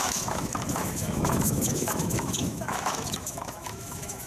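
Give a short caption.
Indistinct talk from players and onlookers, with scattered sharp knocks of the paddleball being hit with paddles and bouncing off the wall and concrete court.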